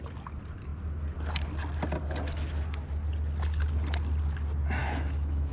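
A hooked pickerel splashing and thrashing at the surface right beside a kayak, with scattered sharp splashes over a steady low rumble that comes in about half a second in.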